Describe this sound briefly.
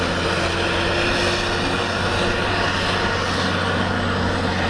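Heavy diesel engine of a CAT Challenger tractor pulling scraper pans, running steadily.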